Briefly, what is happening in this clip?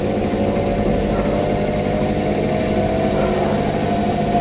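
Brandt front-loading washing machine running.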